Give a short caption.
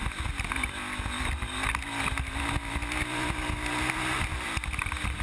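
ATV engine running under load on a dirt trail, its pitch rising and falling again and again as the rider works the throttle, over a heavy low rumble with jolts from the rough ground.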